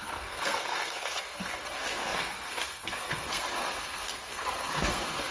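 A swimmer's front-crawl strokes and kicks splashing in lake water: a run of uneven soft splashes, with a louder thump about five seconds in.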